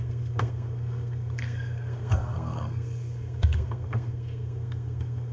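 Scattered clicks of a computer keyboard and mouse, a few at irregular intervals, over a steady low electrical hum.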